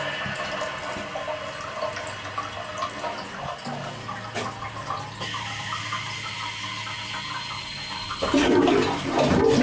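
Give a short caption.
High-level cistern flushing a 1930s Crystal toilet pan, a flush like a very old cast-iron bell syphon cistern.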